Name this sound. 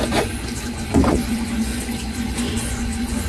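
water tap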